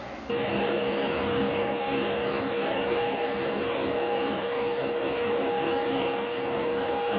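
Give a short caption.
Metal machining on CNC machines.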